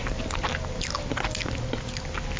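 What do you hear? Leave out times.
Close-up mouth sounds of someone eating soft dessert cake: quiet chewing with many short, wet clicks and smacks scattered irregularly, over a faint steady hum.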